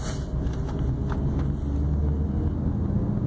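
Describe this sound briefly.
A car driving on a wet road, heard from inside the cabin: a steady low rumble from the engine and tyres, with a few faint ticks.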